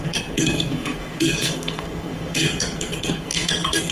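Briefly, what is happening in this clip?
Metal fork clinking and scraping on a plate while picking up pieces of fried tofu. The sound is quiet.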